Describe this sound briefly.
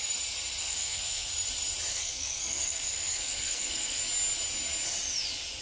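High-speed dental drill whining steadily as it cuts out a deep cavity.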